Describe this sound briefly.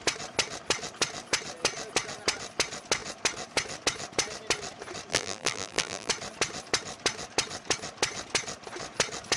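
Kubota 3C single-cylinder stationary engine running steadily, with a regular, rapid train of sharp exhaust beats and mechanical clatter.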